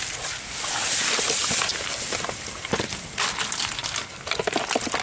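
Water splashing, with a loud rush of water about half a second in, and scattered sharp knocks and clatters from handling fishing gear.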